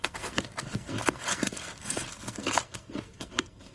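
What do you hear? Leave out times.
Close-up crunching and chewing of frozen shaved ice, a rapid, irregular run of sharp crunches.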